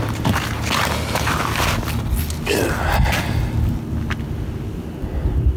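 Footsteps of a person walking on snow-dusted lake ice, the steps coming thickly at first and thinning out in the second half.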